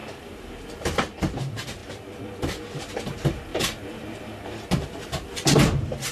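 A dog's paws and claws knocking and scraping on a hollow aluminium case as it steps onto it and shifts about: irregular sharp knocks and clatters, the loudest about five and a half seconds in.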